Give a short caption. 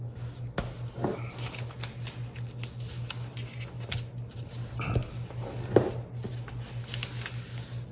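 A sheet of paper rustling and crackling as hands fold and crease it into a paper airplane, with crisp snaps as folds are pressed flat.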